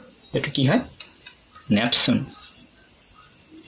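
A steady high-pitched insect chorus, typical of crickets, in the background, with two brief spoken sounds from a voice, about half a second and two seconds in.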